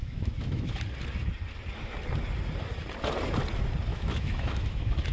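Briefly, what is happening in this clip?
Wind buffeting the microphone and tyres rumbling over a dry dirt trail on a mountain-bike descent, with scattered short rattles and clicks from the bike.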